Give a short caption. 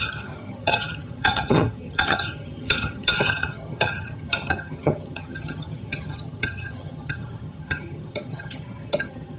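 Metal spoon and fork clinking and scraping against a plate and bowl while eating.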